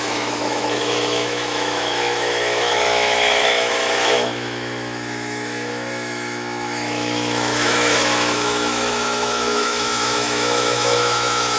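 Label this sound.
espresso machine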